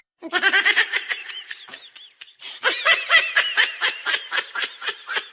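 High-pitched human laughter in two bouts of quick, rapidly repeated giggles, the second bout louder.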